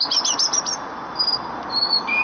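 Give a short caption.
European robin singing.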